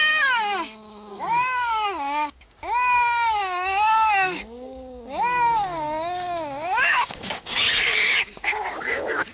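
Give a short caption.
Two domestic cats caterwauling at each other in a standoff: long, drawn-out howls that waver up and down in pitch.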